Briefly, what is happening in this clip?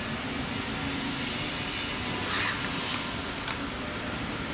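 Steady mechanical noise of an overhead crane travelling with its suspended steel-plate load through a steel-works hall.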